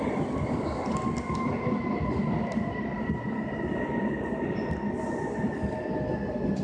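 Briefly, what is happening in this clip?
Madrid Metro 5200-series train running in a tunnel: a loud, steady rumble of wheels on track with a motor whine that slowly falls in pitch as the train slows.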